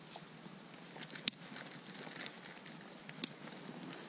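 Two short, sharp clicks about two seconds apart over a faint steady hiss.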